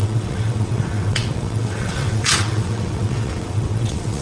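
Two small sharp clicks about a second apart as small tools and plastic model-kit parts are handled, over a steady low hum.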